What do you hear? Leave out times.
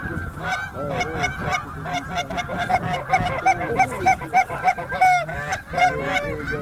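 A large flock of geese honking, many overlapping calls going on without a break.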